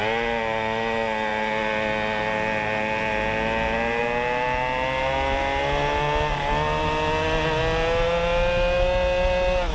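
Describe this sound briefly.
Tuned two-stroke moped engine pulling away from a standstill on a larger carburettor jet.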